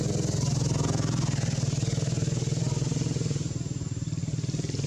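A small engine running steadily, with a fast, even firing pulse.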